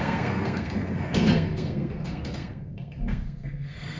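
ThyssenKrupp hydraulic elevator's sliding doors closing, with a thud about one and a half seconds in, over a steady hum inside the car. A low rumble comes in near the end as the car gets under way.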